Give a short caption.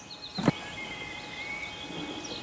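Small birds chirping in many short, quick high notes over a steady outdoor hiss.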